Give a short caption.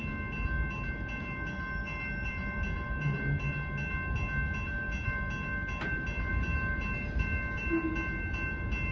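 Welded-rail train's flatcars, loaded with long ribbon rail, rolling past at walking pace: a steady low rumble with scattered short squeaks and creaks. A railroad crossing bell rings steadily throughout.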